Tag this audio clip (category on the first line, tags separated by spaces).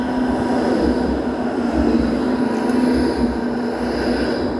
Sound effects > Vehicles
embedded-track tram moderate-speed